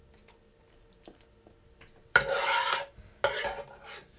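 A spoon scraping the inside of a cooking pot twice, rasping, about two and a half seconds in and again about a second later, while the bean-and-meat mixture is scooped out.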